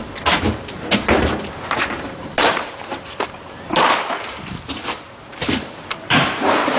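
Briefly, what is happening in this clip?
Broken pieces of gypsum drywall being picked up off a pile and handled: scraping, rustling and cracking of the board, with sharp knocks as the pieces strike one another.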